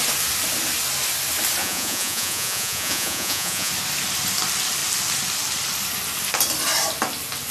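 Sliced onions sizzling in hot oil in a steel kadai, stirred with a metal spatula that scrapes and clicks against the pan, with a few sharper scrapes near the end.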